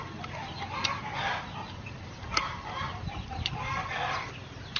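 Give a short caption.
Chickens clucking in a run of short, repeated calls, with a few sharp clicks and a steady low rumble underneath.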